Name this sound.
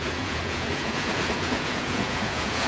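freight train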